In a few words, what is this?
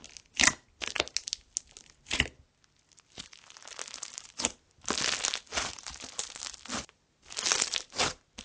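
slime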